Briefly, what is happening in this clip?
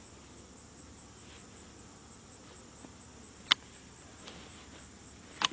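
Hand shears snipping weeds.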